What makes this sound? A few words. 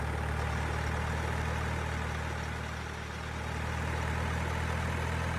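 truck engine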